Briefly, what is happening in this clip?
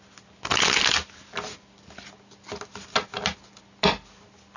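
A deck of Osho Zen Tarot cards shuffled by hand: four short bursts of card rustling, with faint taps of the cards in between.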